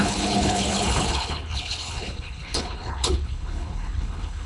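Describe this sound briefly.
Atlant 45Y82 front-loading washing machine in its rinse cycle, its drum motor humming as the drum tumbles wet cotton laundry.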